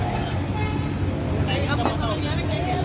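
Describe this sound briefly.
A steady low hum under voices in the background.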